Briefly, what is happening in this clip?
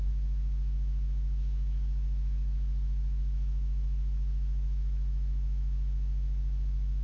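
Steady low electrical hum, a buzzing tone with a stack of overtones, unchanging throughout.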